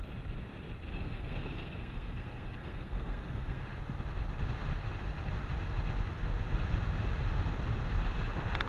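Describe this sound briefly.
Wind rushing over the microphone of a camera on a moving motorcycle, over a steady low rumble of engine and road.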